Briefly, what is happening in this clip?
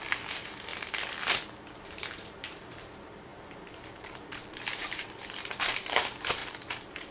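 Plastic and foil wrappers of football trading-card packs being crinkled and pulled open by hand: an uneven run of crackling rustles, with a few sharper, louder crackles.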